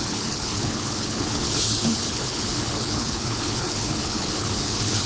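Onion, tomato, pepper and spice masala sizzling in oil in a nonstick pan as it is sautéed and stirred with a silicone spatula: a steady hiss.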